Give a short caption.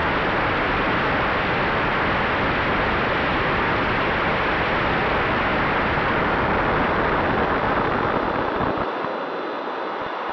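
Steady, loud rush of air and electric ducted-fan noise picked up by a camera riding on a Freewing F-86 Sabre RC jet in flight.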